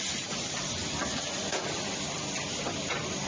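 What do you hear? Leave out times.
Automatic blister-card welding, cutting and sealing machine running.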